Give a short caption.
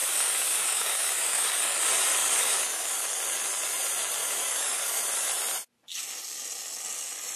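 Aerosol whipped cream can spraying onto pies.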